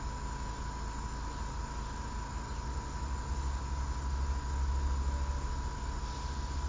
wastewater treatment plant, Marsaskala, Malta - sounds of purification devices